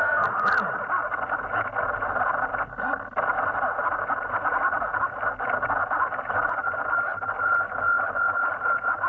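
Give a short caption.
RC submarine's electric motor whining, its pitch sliding up and down with the throttle.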